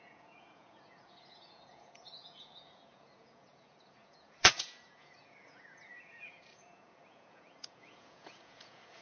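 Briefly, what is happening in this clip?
A single shot from an FX Impact MkII PCP air rifle fitted with a sound moderator.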